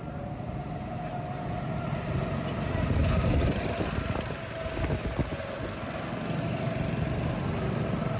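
Several go-kart engines buzzing steadily as the karts circle the track, swelling about two and a half seconds in as a kart passes close.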